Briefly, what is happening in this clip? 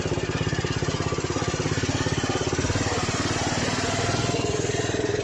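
Lawn tractor engine running steadily as the tractor drives along.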